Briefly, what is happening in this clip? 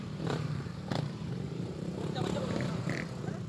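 A group of scooters and small motorcycles riding past at low speed, engines running steadily.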